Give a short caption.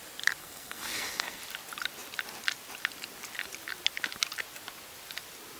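Red fox chewing food taken from a hand: rapid, irregular crunching clicks of its jaws close to the microphone.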